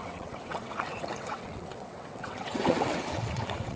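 Water lapping at the shore with small splashes of fish breaking the surface, getting louder about three seconds in.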